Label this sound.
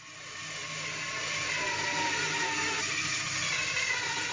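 bandsaw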